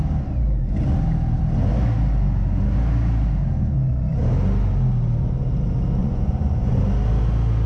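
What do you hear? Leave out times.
Inboard boat engine running in neutral with the cover off, revved up and let back down several times. The engine is being run to check that a newly fitted cooling-water hose seats and holds.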